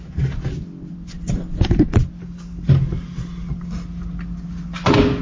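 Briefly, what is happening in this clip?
Scattered clicks, knocks and rustling of handling noise, with a steady low hum throughout.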